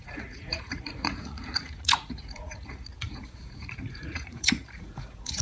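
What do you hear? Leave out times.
Ice cube being crunched between the teeth and chewed: faint, irregular sharp crunches.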